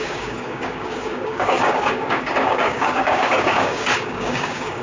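A plastic carrier bag rustling and crinkling in a dense, irregular run for a couple of seconds, starting about one and a half seconds in, over a steady background hiss.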